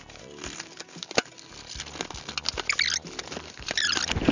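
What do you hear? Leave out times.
A gimbal's retail packaging being handled and opened.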